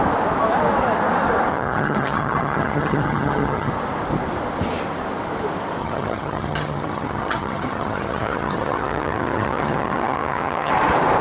Орджоникидзе ул., Москва, Россия - Ordzhonikidze street
Ordzhonikidze street. At the entrance to the Red and white store. You can hear the wind blowing, people talking, a tram goes, cars go, then a car starts, a truck goes, a motorcycle and other street noises. Day. Clearly. Without precipitation.
Москва, Центральный федеральный округ, Россия, 16 May 2020, 14:20